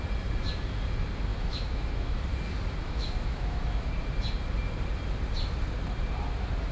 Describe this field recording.
Bird calls, Traffic noise, Very hot weather